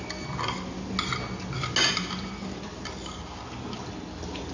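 Metal spoon clinking and scraping against a bowl while eating, with one sharp clink about two seconds in, over a low steady hum.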